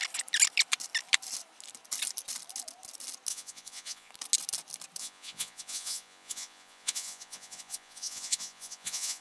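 Plastic lipstick and lip-gloss tubes clicking and clattering against one another as a hand rummages through a basket full of them: an irregular run of small, light clicks.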